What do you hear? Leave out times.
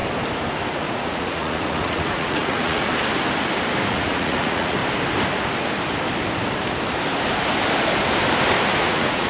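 Small sea waves breaking and washing in over shoreline rocks.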